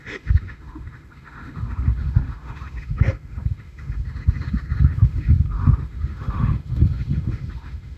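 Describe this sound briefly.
A flock of domestic ducks quacking: many short, overlapping calls.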